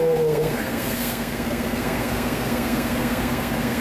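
A short drawn-out voiced sound, falling slightly in pitch, in the first second, over a steady low hum.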